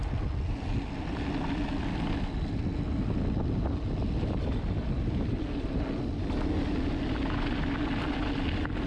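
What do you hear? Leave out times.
Mountain bike rolling along a dirt and gravel fire road: steady wind rush on the camera microphone over the hum and crunch of the tyres, with scattered small rattles and clicks.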